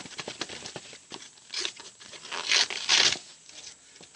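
Cardboard and paper packaging being handled and pulled open: a run of rustles and small clicks, then two louder tearing rasps just under three seconds in, and a sharp click near the end.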